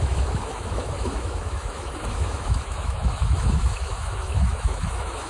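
Fast, foaming water rushing steadily along an earth-banked channel. Now and then there is a low rumble of wind buffeting the microphone.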